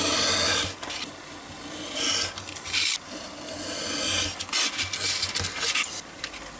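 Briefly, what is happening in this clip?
Snap-off utility knife cutting through printed card along a metal ruler on a cutting mat.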